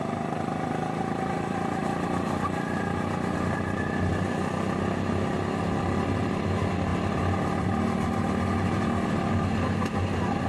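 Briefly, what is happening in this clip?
Go-kart engine heard from the driver's seat, running hard through a lap, its pitch rising and falling with speed.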